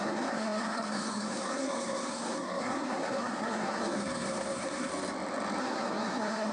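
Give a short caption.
Electric drill mounted in a stand as a disc sander, its motor running steadily.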